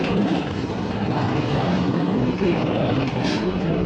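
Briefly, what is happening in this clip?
Heavy diesel machinery running steadily: garbage trucks tipping their loads and a loader working the refuse.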